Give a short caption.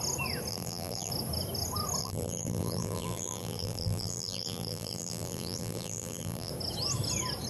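Outdoor insect chorus.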